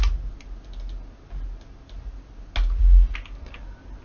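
Clicks of a computer mouse and keyboard while editing a drawing. The clicks come in two short clusters, just after the start and about three seconds in, with dull thumps on the desk; the loudest comes about three seconds in.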